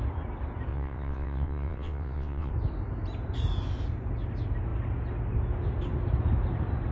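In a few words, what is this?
crow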